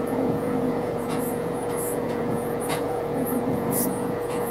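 Plush toys being handled close to the microphone: faint rustling and a few soft clicks about once a second, over a steady faint hum.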